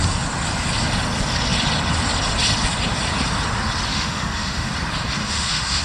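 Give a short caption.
Steam whistle of GWR 1400-class 0-4-2 tank engine No. 1450.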